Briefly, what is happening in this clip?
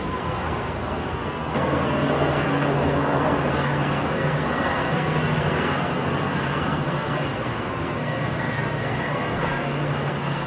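Steady wind and machinery rumble aboard a ship at sea.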